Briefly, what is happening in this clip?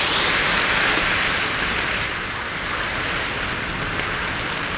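Heavy rain pouring down in a kalbaishakhi (nor'wester) storm.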